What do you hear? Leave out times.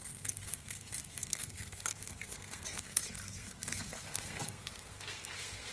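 Lop-eared rabbit chewing a leafy green on straw bedding: faint, irregular crunching clicks with light rustling of the straw.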